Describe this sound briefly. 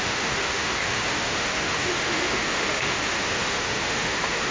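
Waterfall with many thin streams of water falling and splashing down a moss-covered rock face, a steady, even rush of water.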